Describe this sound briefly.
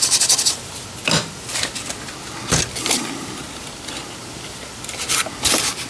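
Small tools and wire being handled: sparse clicks and knocks.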